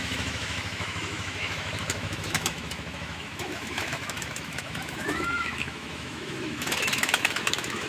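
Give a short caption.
A flock of domestic pigeons feeding on grain, cooing, with scattered sharp clicks and a few short chirps.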